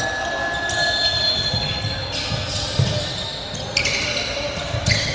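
Basketball thumping on a hardwood court a few times, with rubber-soled sneakers squeaking in short, high squeals as players cut and run.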